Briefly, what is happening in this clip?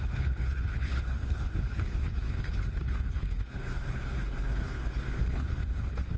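Small single-engine propeller airplane in flight, heard from inside the cabin: a steady, loud engine and propeller drone with rushing air noise.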